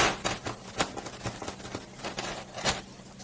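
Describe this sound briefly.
Pencil strokes scratching across sketchbook paper, an irregular series of short faint scratches of varying length.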